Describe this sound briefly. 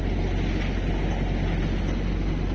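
Tractor-driven Malwa paddy multi-crop thresher running steadily, its drum spinning as sunflower heads are fed in, with the tractor's engine running under it.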